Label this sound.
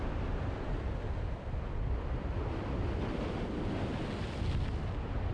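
ocean waves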